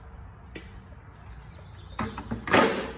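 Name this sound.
grit guard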